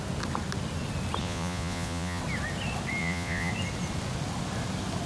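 Outdoor ambience: a steady low rumble with faint bird chirps about two to three seconds in and a few sharp clicks in the first second and a half.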